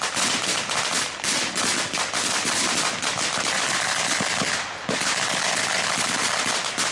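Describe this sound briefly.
Blank-firing WWII rifles and machine guns.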